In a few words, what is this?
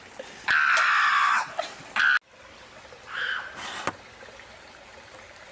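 stream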